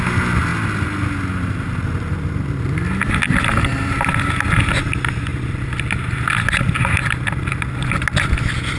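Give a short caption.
Ski-Doo snowmobile engine running on the move.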